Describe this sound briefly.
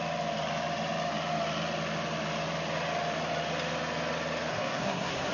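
Kubota L5018 tractor's diesel engine running steadily.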